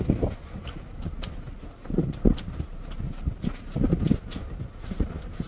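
Close-up chewing of a mouthful of rice with the mouth working, faint wet lip smacks and clicks coming at an uneven pace.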